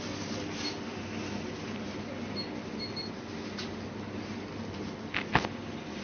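Shop room tone: a steady low hum with a few faint clicks, and one sharper knock about five seconds in.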